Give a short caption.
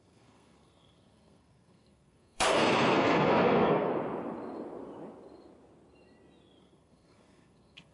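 A single rifle shot from a Weatherby Vanguard bolt-action in .257 Weatherby Magnum, sudden and loud.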